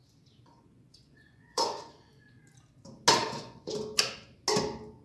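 A metal spoon clanking against an aluminium pressure cooker and a steel bowl as chicken pieces are dropped into the water: five sharp clanks, each with a short metallic ring, bunched in the second half.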